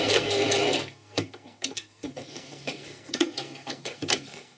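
Domestic sewing machine running with rapid needle strokes as it finishes a seam, stopping about a second in. Then scattered light clicks and taps follow.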